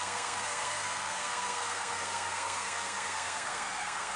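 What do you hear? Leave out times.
Motors of a homemade motion-control camera rig running as it drives the camera to its next position.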